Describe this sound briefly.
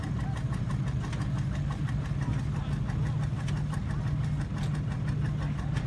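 Vintage farm tractor engine running steadily, a low drone under a fast, even ticking.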